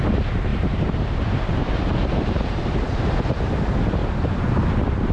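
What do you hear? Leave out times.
Ocean surf breaking and washing up the sand, a steady rush with wind buffeting the microphone.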